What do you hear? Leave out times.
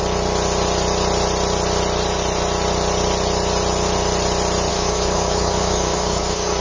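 Pressure washer running, its jet spraying against a narrowboat's steel hull to clean it for blacking: a steady hiss of spray over the machine's even hum.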